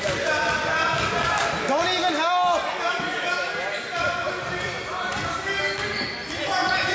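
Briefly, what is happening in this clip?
Basketball game in a gym: the ball bouncing on the hardwood court and sneakers squeaking, under steady crowd chatter and shouting that echoes around the hall.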